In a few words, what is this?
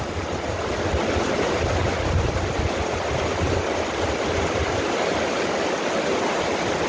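rain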